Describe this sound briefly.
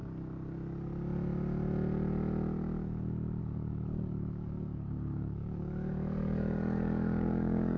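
KTM 1290 Super Duke R's V-twin engine heard on the move, its note repeatedly climbing and dropping as the bike accelerates, shifts and rolls off the throttle.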